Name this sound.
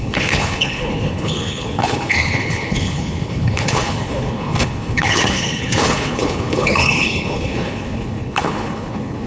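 badminton racket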